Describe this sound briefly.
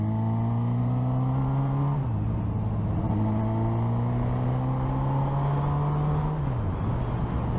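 Suzuki GSX-R1000R inline-four engine accelerating.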